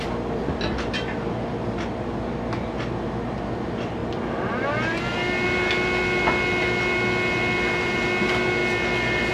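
Small electric fan inside a homemade foam-cooler incubator spinning up at power-on: about four and a half seconds in, a whine rises in pitch over about a second, then holds steady as the fan reaches speed. A few faint clicks come before it.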